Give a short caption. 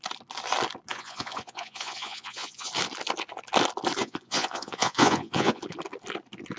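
A foil trading-card pack being torn open by hand.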